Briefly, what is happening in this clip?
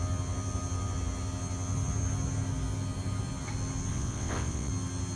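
Electric TV lift motor humming steadily as it raises a flat-screen TV out of a cabinet, with a few faint ticks.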